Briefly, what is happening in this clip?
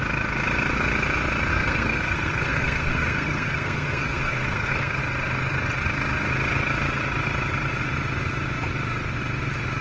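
ATV engine running steadily at low trail speed, heard from on board, with a few short knocks as the machine rides over bumps.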